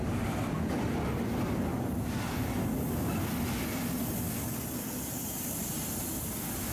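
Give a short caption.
CSX double-stack intermodal freight train's well cars rolling past at speed, a steady rumble and clatter of steel wheels on the rails.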